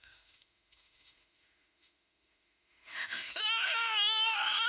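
A voice wailing on a high, wavering pitch, like crying. It starts suddenly about three seconds in and is loud, after faint rustling before it.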